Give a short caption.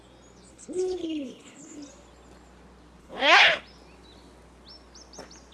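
Eurasian eagle-owl calling.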